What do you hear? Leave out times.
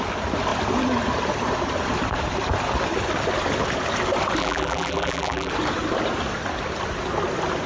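Shallow rocky stream running and trickling over stones, with a few sharp knocks.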